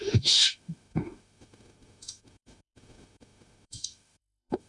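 A short breathy hiss about half a second in, then a few faint, scattered clicks of a computer mouse.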